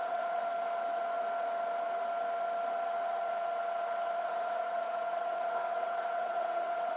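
1936 Atlas 12-inch metal lathe running steadily, with a steady whine from its drive, while taking a light turning pass of about ten thousandths on a steel part.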